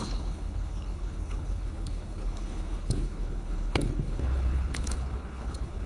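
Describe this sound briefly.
Scattered sharp metallic clicks and light knocks, about eight of them.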